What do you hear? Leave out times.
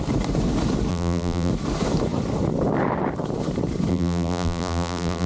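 Wind buffeting the microphone of a camera carried by a skier gliding downhill: a steady, low rushing noise.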